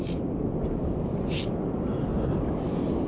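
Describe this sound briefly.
Steady rush of surf and wind on the microphone at the shoreline.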